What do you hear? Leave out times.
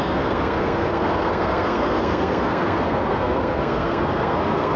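Steady jet roar of a Qatar Airways Boeing 777's GE90 turbofans as the airliner rolls along the runway, heard at a distance as an even rushing noise.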